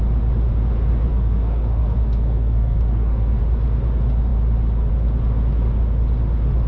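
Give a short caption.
MAN TGX 18.510 semi-truck's inline-six diesel engine running steadily on the road, a constant deep rumble mixed with tyre and road noise, with no change in revs or speed.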